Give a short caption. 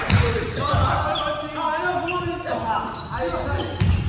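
Basketball pickup game on a hardwood gym floor: the ball thudding as it is dribbled and bounced, with players' indistinct shouts and calls.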